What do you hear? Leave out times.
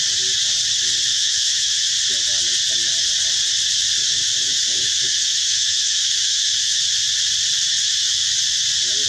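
Steady, unbroken high-pitched drone of an insect chorus, with faint distant voices murmuring underneath at times.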